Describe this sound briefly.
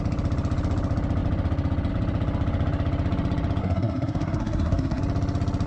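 Engine of a motorized outrigger boat (bangka) running steadily at cruising speed, with water rushing past the hull.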